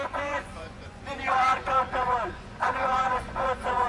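A man speaking loudly through a handheld megaphone, his voice thin and tinny with almost no low end, in phrases with short pauses between them.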